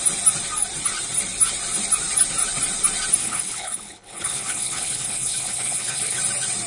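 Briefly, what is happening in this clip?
Mechanical running noise like gears and a chain turning, steady with many irregular sharp clicks and a squeal.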